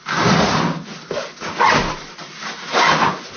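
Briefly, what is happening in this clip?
Rustling and scraping of a camouflage military rucksack's fabric and straps being handled and shifted on a table, in irregular bursts with short pauses between.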